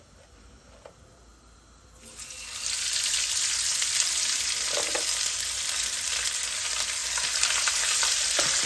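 Food frying in a pan of hot oil: the sizzling starts suddenly about two seconds in, after a few light knocks, and then continues steadily.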